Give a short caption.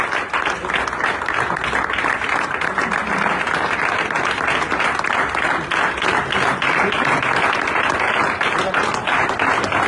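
Audience applauding steadily, many hands clapping fast and irregularly.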